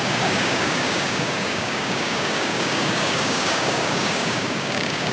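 Sea surf washing onto a beach, a steady, unbroken rush of noise.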